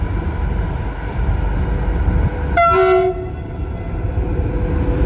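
A train gives one short horn blast about two and a half seconds in, the loudest sound here, over a steady railway rumble. After it the rumble of a train grows steadily louder.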